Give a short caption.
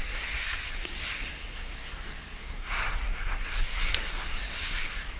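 Shallow seawater washing and splashing at the water's edge, rising and falling in several swells, over a steady low rumble of wind on the microphone.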